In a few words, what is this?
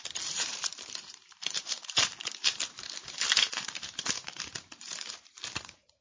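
booster pack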